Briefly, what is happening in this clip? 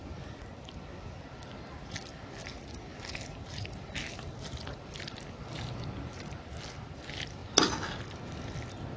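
Steady background noise broken by a few sharp clicks or taps.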